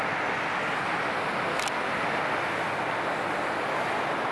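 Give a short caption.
Jet engines of an Airbus A321 on final approach.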